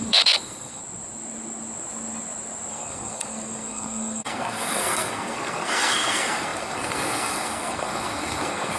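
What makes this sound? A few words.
scanner radio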